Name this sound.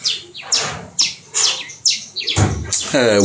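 bird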